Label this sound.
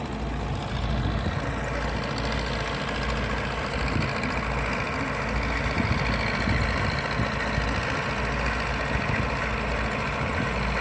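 tractor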